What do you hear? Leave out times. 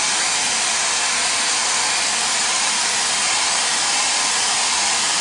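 Handheld hair dryer blowing steadily, drying a freshly applied light coat of leather dye so it is fully dry before the next coat.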